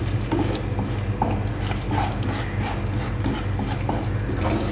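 Wooden spatula stirring and scraping thick masala paste in a frying pan, with small wet squelches and clicks scattered throughout, over a steady low hum.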